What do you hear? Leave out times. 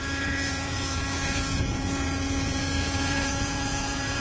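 Raptor RC helicopter on floats running at a steady pitch on the water, its engine and rotor holding one tone.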